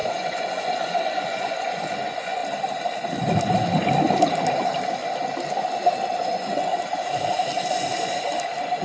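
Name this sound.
scuba bubbles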